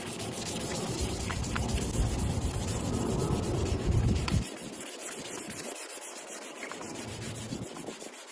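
Wet sanding by hand: 2500-grit sandpaper wrapped around a sponge, rubbed over a water-wetted painted trim panel with a steady scratchy hiss.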